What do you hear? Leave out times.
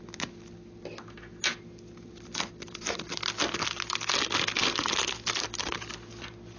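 Slime being squeezed out of plastic piping bags and worked in the hands, giving crinkling and crackly, tearing-like sounds. The sounds come in several bursts with quiet gaps between them.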